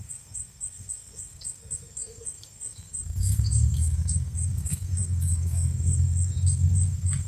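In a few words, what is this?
insects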